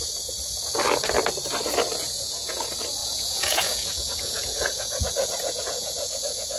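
Jindo puppies play-fighting on wooden decking: soft panting, grunting and paws scuffling, with a couple of low thumps near the end. A steady high insect chirring runs behind.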